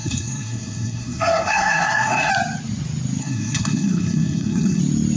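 A rooster crows once, starting about a second in and lasting a little over a second.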